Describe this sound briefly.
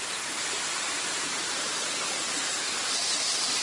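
Water rushing along the concrete channel of a village water-supply tank.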